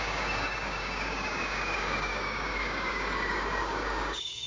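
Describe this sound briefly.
Four-engine jet airliner passing low overhead: loud, steady jet noise with an engine whine that falls slowly in pitch.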